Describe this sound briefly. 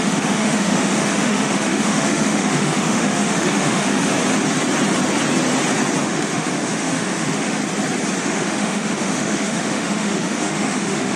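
Rice mill machinery running, with rice grains pouring from the machine's outlet spouts: a loud, steady mechanical noise.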